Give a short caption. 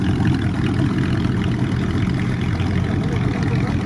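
A car engine idling steadily, with people talking in the background.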